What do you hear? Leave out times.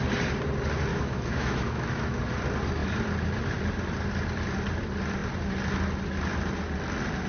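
Interior sound of an Orion VII EPA10 city bus under way: the engine and drivetrain run steadily with road noise.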